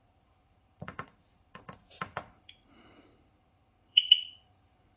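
A few soft clicks from the keypad buttons of a Husqvarna Automower 315 robotic lawnmower being pressed, then about four seconds in a short, high double beep from the mower, the loudest sound here.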